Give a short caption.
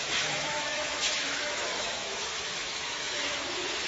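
Water trickling and dripping down a wet sandstone wall: a steady, faint hiss with a few small splashes.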